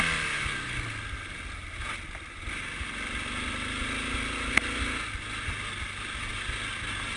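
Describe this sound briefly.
Quad bike (ATV) engine running while being ridden, its revs dropping and climbing several times.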